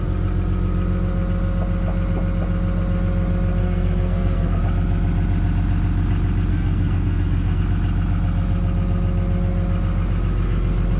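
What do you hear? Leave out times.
AMZ Kutno Wydra amphibious vehicle's engine idling steadily, heard from inside its cabin.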